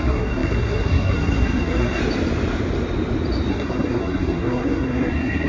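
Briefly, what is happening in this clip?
Double-stack intermodal freight train rolling past: a steady rumble of wheels on rail.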